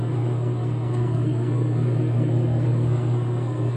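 Steady low hum with a faint hiss above it.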